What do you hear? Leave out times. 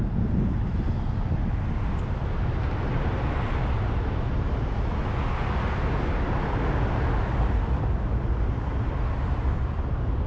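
Car driving in city traffic: a steady low rumble of road and wind noise, with tyre hiss swelling and fading several times.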